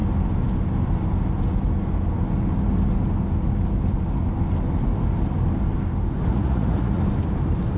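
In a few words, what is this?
vehicle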